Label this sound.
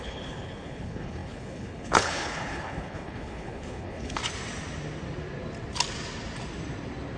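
honour guard drill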